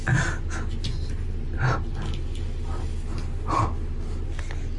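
A man's soft, nervous breaths or sighs, three short ones, over a low steady hum.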